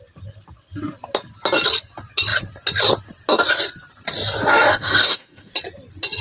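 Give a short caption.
Flat metal spatula scraping and knocking against a metal kadai as it stirs chopped tomatoes into frying curry masala, in irregular strokes with short pauses between them.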